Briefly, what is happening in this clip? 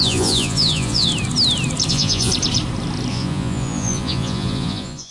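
Plastic slotted spatula stirring and scraping fried onion and flour in a non-stick pan.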